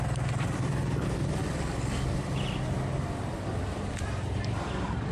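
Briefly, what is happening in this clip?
A motor vehicle's engine passing close by on the road.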